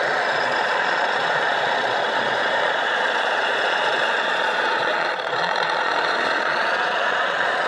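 Radio-controlled Volvo L250G wheel loader's engine sound module playing a steady diesel-engine sound, with a brief dip about five and a half seconds in.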